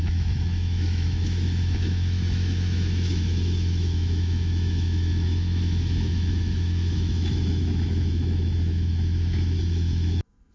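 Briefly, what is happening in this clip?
Yamaha Grizzly ATV's single-cylinder engine running at a steady speed while riding across a frozen lake.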